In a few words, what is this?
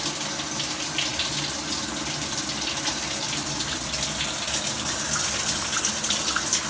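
washing machine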